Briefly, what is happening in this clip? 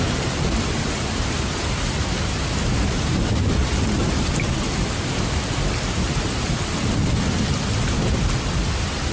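Steady rain with several low rolls of thunder rising out of it.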